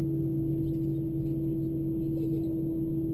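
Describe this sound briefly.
Airbus A319 cabin noise while taxiing: its CFM56 engines running at idle, a steady drone with two constant hum tones over a low rumble.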